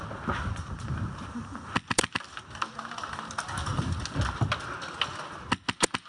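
Airsoft gunfire: sharp snapping shots in two short strings, the first about one and a half seconds in and the second about five and a half seconds in, over a low rumble of movement.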